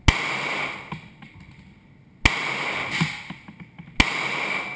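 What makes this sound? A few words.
gunshot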